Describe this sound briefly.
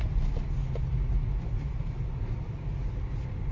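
Steady low rumble of a car on the move: engine and road noise, without let-up.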